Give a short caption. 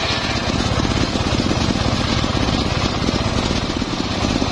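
Homemade table circular saw running and cutting through a hardwood log, the blade's steady noise over its drive motor.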